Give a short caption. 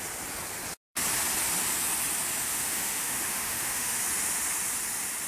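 Steady rush of a rocky river's rapids and a small waterfall pouring over boulders and rock slabs.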